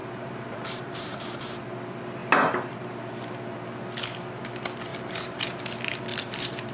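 An aerosol can of CRC battery terminal protector sprayed into a plastic cup in a short, sputtering hiss about half a second in, then a dull knock a little later, followed by light clicks and rubbing of handling on the table.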